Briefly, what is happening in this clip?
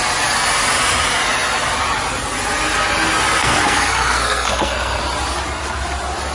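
Homemade thermal fogging machine running with a steady, noisy rush while it pumps out insecticide fog.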